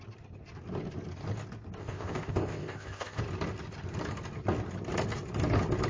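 Hand-pushed load cart rolling over a dirt and gravel yard: a steady rumble from its wheels with many small knocks and rattles as it jolts.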